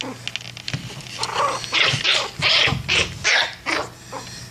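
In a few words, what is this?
puppy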